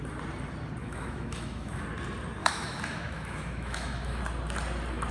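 Table tennis balls clicking off bats and tables at several tables in a large hall, in an irregular scatter of light taps, with one louder, sharper click about two and a half seconds in.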